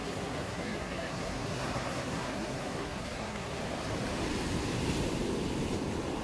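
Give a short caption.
Sea waves breaking on a sandy beach, a steady wash of surf with wind on the microphone.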